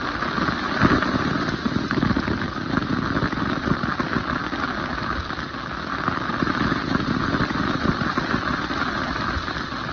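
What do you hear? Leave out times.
Heavy rain falling steadily, a dense, even hiss of drops with no break.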